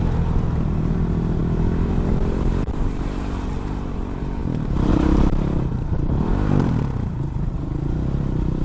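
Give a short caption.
Dirt bike engine heard from on board while riding a rough dirt trail, its pitch rising and falling again and again as the throttle is opened and closed.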